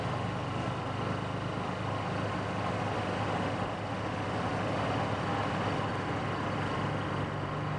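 Engine of a John Deere Gator utility vehicle running steadily while it drives along a gravel road, with a constant low drone.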